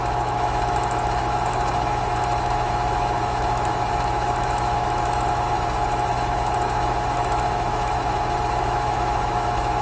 Sound effects > Other mechanisms, engines, machines
COMAv-Blue Snowball Microphone, MCU Projector, Film, 8mm, Super 8, Switch On, Run, Off Nicholas Judy TDC
Bell and Howell 8mm-Super 8 film projector switching on, running and switching off.
Blue-Snowball, fan, film, projector, run, switch-off